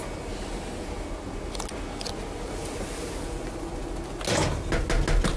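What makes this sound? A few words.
train interior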